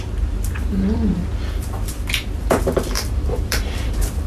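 Crab and mussel shells being cracked and pulled apart by hand: scattered sharp clicks and cracks, several a second at times, with a short hummed "mm" about a second in, over a low steady hum.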